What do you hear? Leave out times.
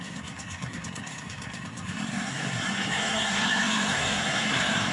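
1966 Mercury 39 two-stroke outboard idling steadily with its lower unit in a tub of water.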